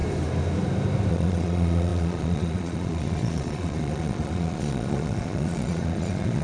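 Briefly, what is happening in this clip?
Inside the cabin of a moving city bus: steady engine and road rumble, the engine note rising and falling as the bus speeds up and slows.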